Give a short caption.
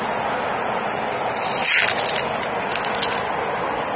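Crickets trilling continuously at a high pitch.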